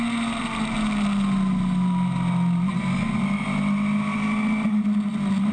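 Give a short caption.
Sport motorcycle engine running hard on a race track, heard from the rider's seat. Its pitch rises and falls with throttle and gear changes through the corners, over steady wind noise.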